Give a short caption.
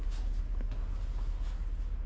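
Steady, loud low rumble of a Hurtigruten coastal ship under way, with a haze of noise over it.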